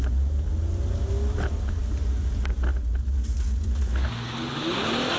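Car accelerating hard, its engine revving up under a heavy low rumble heard from inside the cabin. About three and a half seconds in, the sound switches to outside: the engine note climbs as the car speeds closer, then drops as it passes.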